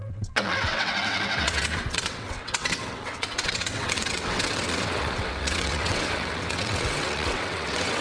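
1970 Volkswagen bus's air-cooled flat-four engine being started: the starter cranks briefly and the engine catches under half a second in, then keeps running and idling.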